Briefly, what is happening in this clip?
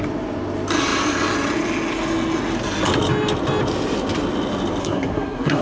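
Optical lens edging machine starting a cycle: a steady motor hum.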